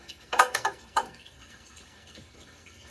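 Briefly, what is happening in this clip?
Screwdriver working at a steel breaker box.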